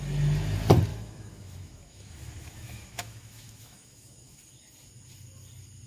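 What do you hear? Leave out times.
Sharp metal clicks of screwdriver work on an electric motor's wiring terminal block.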